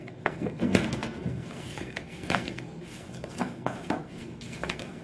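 Curtain fabric and cardboard tissue rolls being handled, rustling, with irregular clicks and taps as a metal curtain rod is pushed through the curtain's grommet rings.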